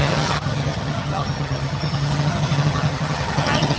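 A vehicle engine idling nearby, a low rapid pulse that grows plainer after the first second. Voices are faint in the background.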